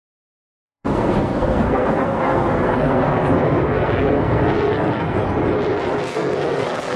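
Loud, steady jet noise from an F-22 Raptor fighter flying overhead. It starts abruptly about half a second in, after near silence.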